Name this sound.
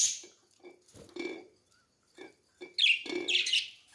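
budgerigar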